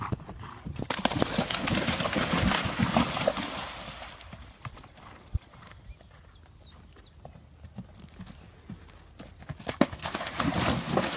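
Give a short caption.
Hoofbeats of a ridden horse cantering over turf, heard as separate thuds.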